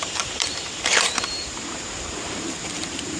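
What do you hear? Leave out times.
Sharp metallic clicks of a semi-automatic 12-gauge shotgun being handled and loaded: shells pushed into the magazine and the action worked.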